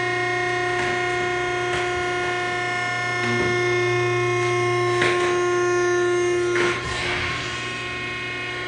Soundscapes > Indoors
recorded the baler with my iPhone again at work. Who knows, maybe I'll do a 6th.
baler, box, cardboard, crush, crushing, factory, industrial, machine, machiner, machinery, mechanical